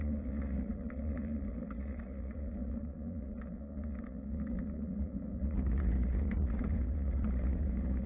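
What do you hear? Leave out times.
Wind buffeting the microphone of a rear-facing action camera on a moving bicycle.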